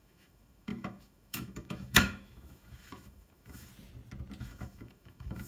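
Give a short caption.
Metal-on-metal clicks and knocks from a socket and ratchet wrench tightening the nut on a cast-iron bread slicer's blade pivot bolt.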